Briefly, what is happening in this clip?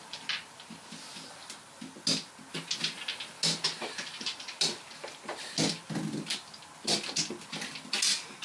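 Mahjong tiles clacking against each other and the table as players draw tiles from the walls: irregular sharp clicks, a few louder knocks among them.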